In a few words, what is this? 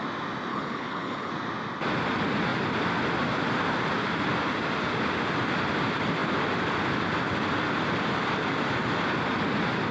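waterfall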